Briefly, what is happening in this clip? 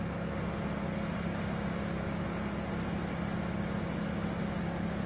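Heavy engine of the tree crew's equipment running at a steady speed: a constant low drone that does not rise or fall, with a few faint ticks over it.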